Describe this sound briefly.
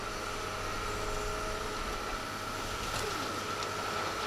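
Hitachi Zaxis 330LC excavator's diesel engine running under load as it digs and swings, with a steady high whine over the engine rumble.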